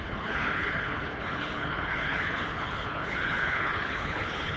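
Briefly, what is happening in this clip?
A flock of birds cawing, many short calls overlapping and repeating, over a steady background rush.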